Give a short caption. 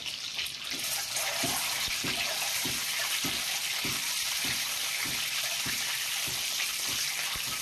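Slit boiled eggs frying in hot mustard oil in an aluminium kadai: a loud, steady sizzle.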